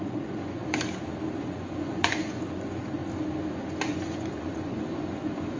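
Metal fork and spoon clinking against a ceramic plate while tossing penne pasta: three sharp clinks, the second loudest, over a steady low hum.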